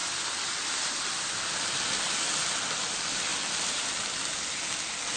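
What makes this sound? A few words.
water pouring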